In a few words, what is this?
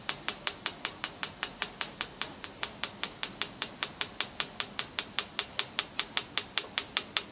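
balancing jig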